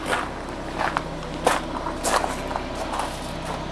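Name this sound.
car engine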